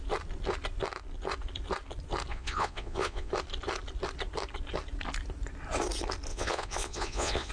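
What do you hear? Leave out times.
Close-miked chewing of spicy chicken feet: continuous wet crunching, biting and smacking.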